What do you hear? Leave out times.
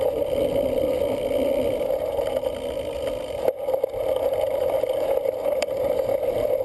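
Steady rushing noise of a cyclocross bike being raced: wind on the camera's microphone and the tyres rolling.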